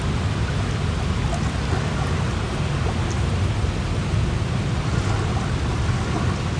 Beach for Dogs, Gdańsk, Poland - (845 AB DPA) Calm waves at the beach for dogs
Recording of waves at the beach. This has been done simultaneously on two pairs of microphones: MKH 8020 and DPA 4560.
This one is recorded with a pair of DPA 4560, probably not a precise AB with mic hanging on the bar, on Sound Devices MixPre-6 II.
województwo pomorskie, Polska, October 2021